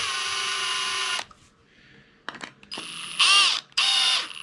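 Milwaukee Fuel cordless drill driving a wood screw through a cedar board: the motor whines, dropping in pitch as the screw bites, and stops about one and a half seconds in. After a pause come short trigger bursts that rise and fall in pitch, then another steady run near the end.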